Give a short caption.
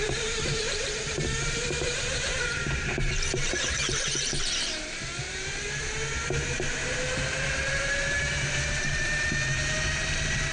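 Go-kart lapping a track: its motor whine climbs in pitch along the straight and drops into the turns, while the tyres squeal through the corners in a few short spells. There are scattered sharp knocks as the kart runs over the track.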